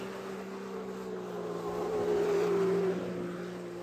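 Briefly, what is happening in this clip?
Can-Am Maverick X3 side-by-side's turbocharged three-cylinder engine held at high revs while spinning donuts, its tyres spinning on gravelly pavement.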